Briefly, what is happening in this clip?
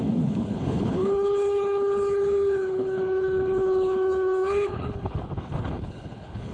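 Steam whistle of an SDG 2-10-2 narrow-gauge steam locomotive.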